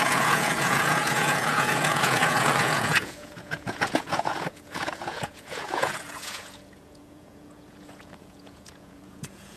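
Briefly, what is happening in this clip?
Hand ice auger drilling into ice.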